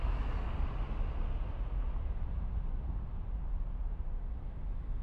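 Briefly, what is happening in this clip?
Boeing 737-900ER's CFM56-7B turbofan engines at takeoff thrust.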